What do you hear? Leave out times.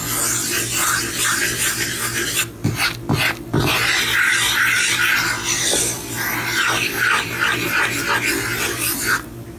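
Wooden spoon scraping and stirring a bubbling butter-and-flour roux in a nonstick frying pan.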